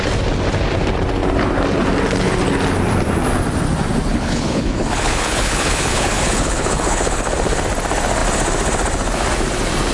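Helicopter running overhead: a steady, dense rotor and engine noise with no pause.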